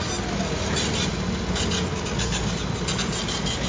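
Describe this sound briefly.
Queue-ticket machine's printer printing and feeding out a paper queue ticket, in a run of short bursts.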